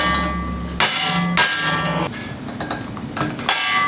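Four sharp metal-on-metal blows on a rusty steel shovel socket held in a bench vise, each one ringing on afterwards, as the cracked socket is knocked together to close the tear. Two blows come close together about a second in, and the last comes near the end.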